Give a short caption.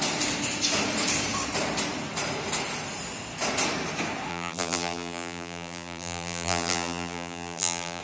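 Loud, steady rumble and clatter of heavy steel machinery: steel pole molds on the roller wheels of a centrifugal concrete pole spinning machine.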